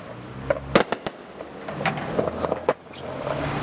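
Aerial fireworks exploding in the sky: a sharp bang at the start, a quick cluster of pops about a second in, and another bang near three seconds.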